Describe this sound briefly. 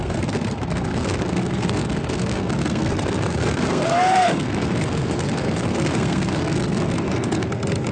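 Fireworks finale.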